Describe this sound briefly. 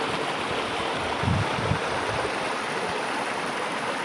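Steady rushing of running water, with a few brief low buffets of wind on the microphone.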